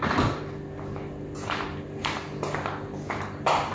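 A steady low electrical hum, with a few faint, short clicks and knocks of small objects being handled.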